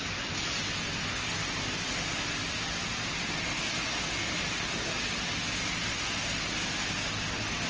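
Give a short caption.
Steady outdoor background hiss at an even level, with no distinct calls or impacts standing out.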